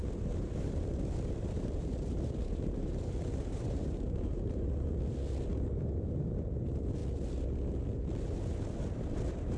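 Heavy wind rumble on the microphone from riding a Honda Navi scooter at highway speed, with the scooter's small single-cylinder engine droning steadily underneath.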